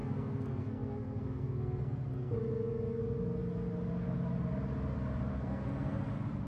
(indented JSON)
{
  "title": "Friedrichshain, Berlin, Germany - unknown artist with trumpet drone by the Berlin Wall & jackhammer in a distance",
  "date": "2014-07-14 16:33:00",
  "description": "recording of an unknown artist playing trumpet with effects by the Berlin Wall, also sound of the jackhammer in a distant construction side, to me perfect soundtrack of a Berlin now",
  "latitude": "52.51",
  "longitude": "13.44",
  "altitude": "34",
  "timezone": "Europe/Berlin"
}